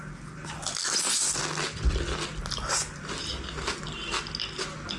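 A crisp pani puri shell filled with curd crunching as it is bitten, loudest about a second in, then crunchy chewing with scattered crackles. A dull thump sounds about two seconds in.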